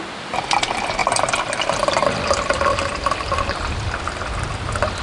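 Liquid pouring and filling, starting about half a second in: hot water poured from a kettle onto ground coffee in a French press. Near the end it changes to brewed coffee pouring into a stainless steel mug.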